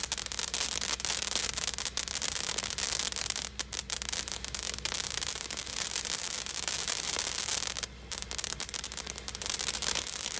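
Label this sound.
firework fountain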